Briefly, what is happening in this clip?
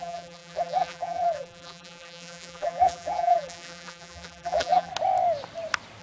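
A dove cooing over and over.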